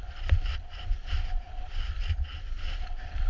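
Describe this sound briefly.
Wind buffeting the microphone during a downhill ski run, over the steady hiss and scrape of skis sliding on groomed snow.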